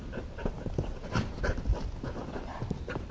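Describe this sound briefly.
A mixed-breed dog panting hard in quick, even runs of breaths, over a low rumble.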